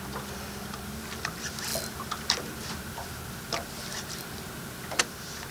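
Fishing reel cranked slowly under the heavy load of a hooked yellowtail: irregular light clicks and ticks, one sharper click about five seconds in, over a faint steady low hum.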